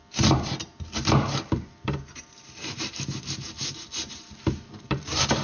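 Chef's knife cutting a red onion on a plastic cutting board: a series of slicing strokes, each ending with the blade knocking on the board. There are a few spaced cuts at first, quicker, lighter cuts in the middle and louder cuts near the end.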